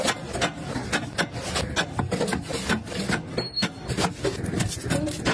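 Drink cans, plastic bottles and tubs being set down and shuffled on refrigerator shelves: a quick, uneven run of clicks and taps with rubbing between them.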